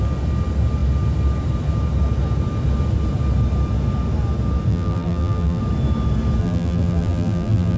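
Steady cabin noise inside an airliner in flight: a low, even rumble of engines and rushing air, with a faint steady whine above it.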